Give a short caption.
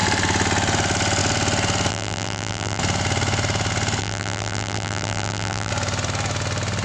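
Mahindra Yuvraj 215 tractor's single-cylinder diesel engine running steadily as it pulls a disc harrow through tilled soil.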